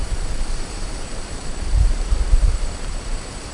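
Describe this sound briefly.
Low, irregular rumbling and thudding on a handheld camera's microphone.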